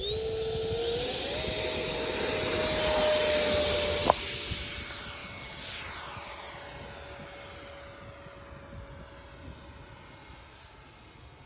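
Electric ducted-fan motor of a radio-controlled model jet spooling up in steps to a high, steady whine on its takeoff run, with a sharp click about four seconds in. The whine then fades as the jet climbs away.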